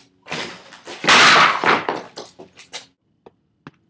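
A loud rustling, scraping burst lasting under a second, about a second in, followed by a quick run of light knocks and clicks that thins out toward the end: someone hurrying out through a doorway.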